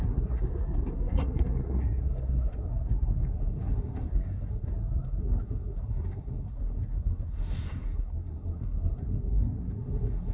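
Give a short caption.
Car heard from inside the cabin, its engine running with steady low road rumble, and a few light knocks.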